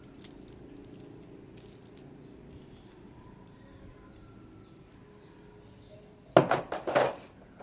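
Small hard parts being handled, with faint rustling and then two quick loud bursts of clattering and clinking near the end.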